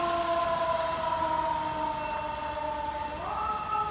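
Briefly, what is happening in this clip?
Fire engine's siren with its pitch falling slowly.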